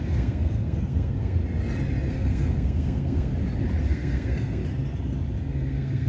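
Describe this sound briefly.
Double-stack intermodal freight train's well cars rolling past close by: a steady heavy rumble of steel wheels on rail.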